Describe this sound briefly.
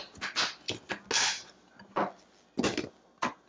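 Glass meal-prep containers clacking against each other and the counter as they are stacked, with plastic lids being pressed on and their locking tabs snapped shut.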